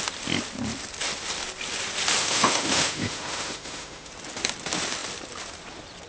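Old tomato plants being pulled up and dragged out of a garden bed, the dry leafy vines rustling and crackling, loudest in the first half.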